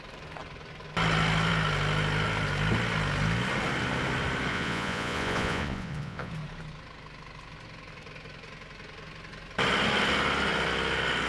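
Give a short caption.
Holden Rodeo (Isuzu TF) ute's engine pulling under load up a rutted dirt climb.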